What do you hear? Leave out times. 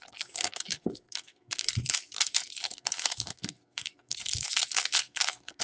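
Foil trading-card pack wrappers being torn open and crinkled by hand, in a series of short rustling bursts.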